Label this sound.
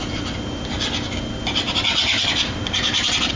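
glue bottle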